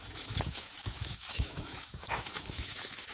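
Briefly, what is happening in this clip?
Irregular crackling and rustling of dry forest-floor litter and pine cones as they are stepped on and gathered by hand.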